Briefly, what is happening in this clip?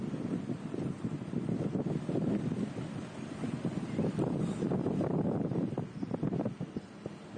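Wind buffeting the microphone of a camera held at the side of a moving car, a low, gusting rush that swells and dips.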